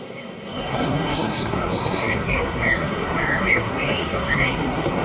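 Outdoor ambience that comes in about half a second in: a steady background noise with small birds chirping, many short whistled notes that rise and fall.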